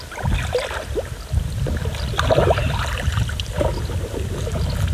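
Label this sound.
kayak paddle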